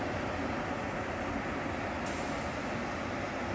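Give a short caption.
Heavy diesel engines of a concrete mixer truck and a Gomaco slip-form paver running.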